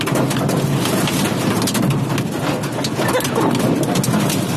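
Heavy rain pelting a car's roof and windscreen, heard from inside the cabin: a dense, loud hiss packed with sharp individual drop impacts.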